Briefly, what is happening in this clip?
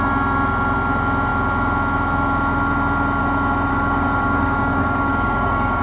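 Small corded electric air pump running steadily while held on the valve of an inflatable PVC boat, drawing the air out to deflate it: an even motor hum over the rush of air.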